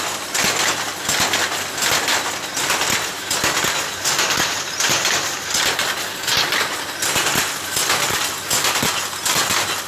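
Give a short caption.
Power loom running at speed, a steady rhythmic clatter of sharp clacks from the shuttle and beating mechanism with each pick.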